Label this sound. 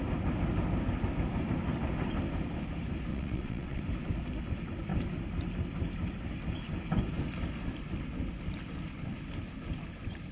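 boat engine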